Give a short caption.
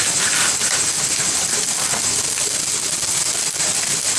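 Vegetables frying in a pan over an open wood fire: a steady sizzle with scattered crackles and pops.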